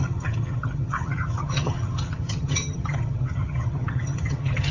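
Cat eating dry kibble from a bowl: faint, irregular crunching and chewing clicks over a low steady hum.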